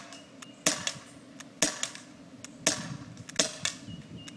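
Colt Defender 1911 CO2 BB pistol firing five shots, about one a second, each a sharp crack, with fainter ticks between some of the shots.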